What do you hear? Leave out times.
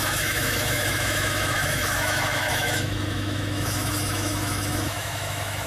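Electric bench belt sander running with a steady hum.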